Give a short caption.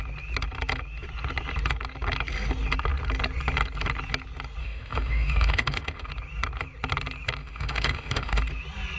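Traxxas Stampede 2WD RC monster truck driving over grass and pavement, heard from a camera mounted on the truck itself: electric motor and drivetrain whine rising and falling with the throttle, over a heavy rumble and constant rattling and clicking from the bumps.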